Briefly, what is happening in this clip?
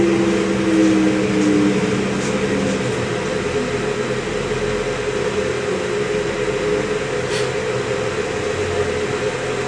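Cabin of a Pesa Atribo (ATR220) diesel railcar slowing into a station: a steady hum of engine and running gear, with a whine that falls in pitch as the train brakes.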